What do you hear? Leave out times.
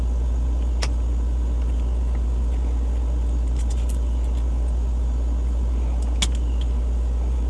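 Small metallic clicks and light jingling as the hex head screws of a bullet piercing valve are loosened and its two halves worked apart, a few sharp ticks scattered through. Under them a steady low hum.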